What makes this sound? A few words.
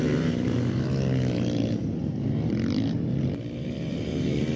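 motorcycle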